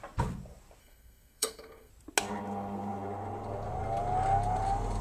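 Cheap bench grinder, its wheels not yet balanced, switched on with a sharp click after a few knocks; its electric motor then hums steadily with a faint rising whine as the wheels come up to speed, the hum growing louder.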